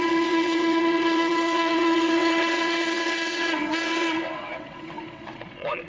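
Whistle of Western Maryland 1309, a 2-6-6-2 Mallet steam locomotive: one long, steady single-note blast that breaks off about four and a half seconds in, leaving quieter sounds of the running train. A new blast starts right at the end.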